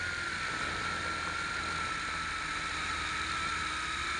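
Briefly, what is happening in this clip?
Electric motors and propellers of a WLtoys V262 quadcopter, heard from its own onboard camera: a steady whine whose pitch wavers up and down as the throttle changes.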